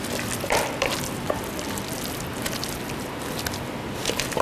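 A stainless steel pot tipped over a springform pan, with two light knocks about a second in. Soft wet sounds follow near the end as the thick vegetable filling slides out of the pot into the pan.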